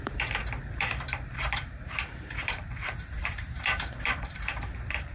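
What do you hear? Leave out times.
Irregular light clicks and ticks of a motorcycle speedometer cable's screw-on fitting being turned by hand and worked off the front wheel hub.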